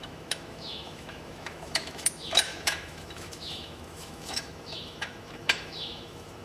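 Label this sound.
bird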